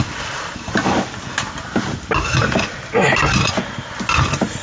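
A metal utensil stirring and scraping in a cooking pot, with irregular clinks, some of which ring briefly.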